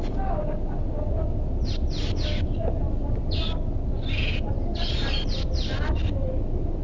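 Graphite pencil scratching on drawing paper as section hatching lines are drawn along a set square: short, hissy strokes one after another in irregular runs, over a steady low hum.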